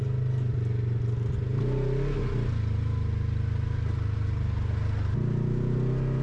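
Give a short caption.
Polaris RZR 1000 four-seat UTV's parallel-twin engine running as it drives a dirt trail, heard from the cab.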